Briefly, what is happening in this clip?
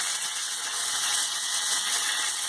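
Green capsicum pieces sizzling steadily in hot oil in an aluminium kadhai, being shallow-fried until half-cooked and soft.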